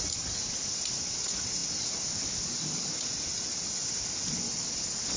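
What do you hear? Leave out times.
Steady high-pitched drone of cicadas.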